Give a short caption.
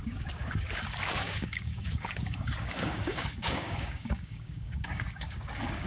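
Muddy water being bailed by hand from a shallow pool with a bucket and a sandal: irregular splashes and sloshes of water scooped and thrown out, over a steady low rumble.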